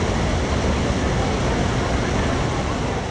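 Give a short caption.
Large man-made waterfall, with water sheeting down stone walls into a shallow pool.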